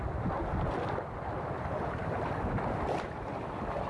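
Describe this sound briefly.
Wind buffeting the camera microphone: a loud, uneven rumbling rush with no steady tone.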